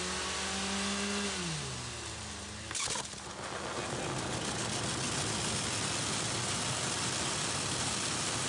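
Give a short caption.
Mazda 3 four-cylinder engine revving hard during a burnout, its front tyre spinning against the ground.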